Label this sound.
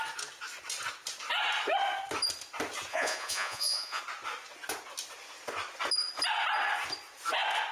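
dog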